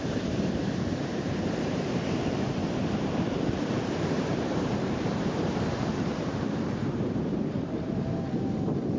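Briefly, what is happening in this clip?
Heavy shorebreak surf breaking and rushing, with wind buffeting the microphone: a steady, dense wash of noise.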